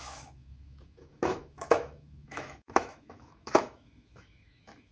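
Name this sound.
washers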